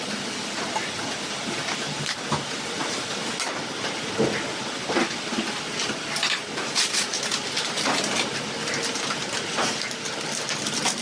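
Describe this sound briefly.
Ground pork sizzling in a metal wok.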